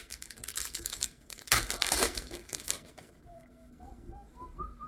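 Rustling and crinkling of trading cards being shuffled through by hand, loudest about two seconds in, then quieter.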